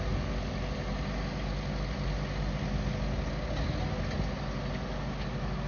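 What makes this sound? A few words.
skid steer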